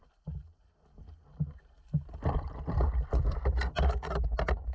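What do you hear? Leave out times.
Knocks, scrapes and splashes as a landing net with a camera fixed to its handle is swung about and dipped into the lake, over a heavy low rumble of handling noise.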